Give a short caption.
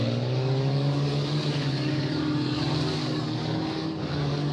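Several demolition-derby car engines revving and running at once, their pitches rising and falling as the cars accelerate and back off.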